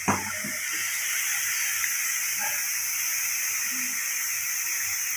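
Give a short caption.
Besan sev (omapodi) strands deep-frying in hot oil in a metal kadai: a steady sizzling hiss.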